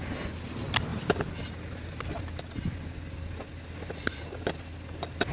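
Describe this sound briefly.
Scattered sharp clicks and light knocks as a plastic intake sensor and its wiring connector are handled and fitted onto an engine's air intake duct, over a steady low hum.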